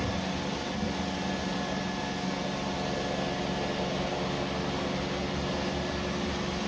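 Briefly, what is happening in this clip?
Robot vacuum cleaner running with a steady motor hum.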